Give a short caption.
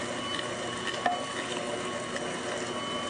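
Electric meat grinder motor running steadily as meat and vegetables are fed through.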